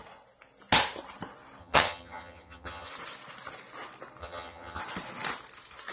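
A box of Blu-ray discs being opened and its packaging handled: rustling and crinkling, with two sharp knocks about a second apart.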